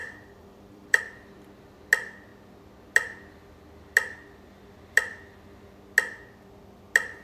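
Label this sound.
metronome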